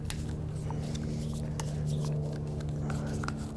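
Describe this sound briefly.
Hand reaming tool twisted on the cut end of a short piece of schedule 40 PVC pipe, scraping a bevel: short scattered scrapes and clicks.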